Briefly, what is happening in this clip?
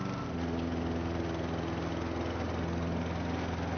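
Ride-on lawn mower's engine running while mowing tall grass, with a regular pulsing beat.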